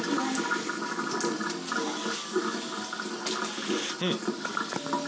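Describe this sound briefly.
Indian ringneck parakeet bathing in a pan of water, its wings beating and splashing the water continuously.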